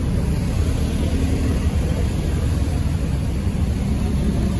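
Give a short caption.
Road traffic on a city street.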